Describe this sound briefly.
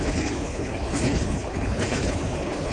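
Triple Crown RoadRailer trailers on rail bogies passing at speed: a steady rumble of steel wheels on rail with a regular clickety-clack as the wheelsets cross rail joints.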